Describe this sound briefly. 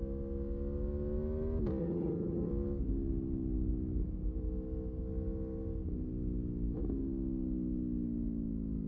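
2019 Aprilia Tuono V4 1100 Factory's V4 engine on its stock exhaust, ridden hard with wind rushing past. The revs climb and drop abruptly at several quick gear changes, which the bike's quickshifter makes.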